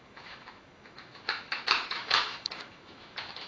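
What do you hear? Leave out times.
Plastic clicking and clacking of a 3x3 Rubik's cube as its layers are turned quickly by hand, in irregular bursts of turns.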